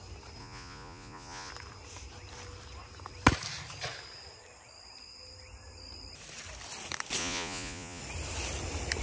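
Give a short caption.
Insects chirping steadily in the background while footsteps rustle through tall grass. A single sharp knock.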